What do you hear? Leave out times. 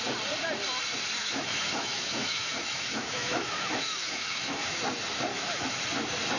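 Steam locomotive getting under way with its cylinder drain cocks open, giving a loud, steady hiss of escaping steam.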